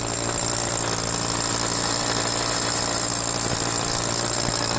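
Cordless hammer drill running steadily with a long masonry bit, boring through the house's masonry wall below ground to make a passage for the new water pipe.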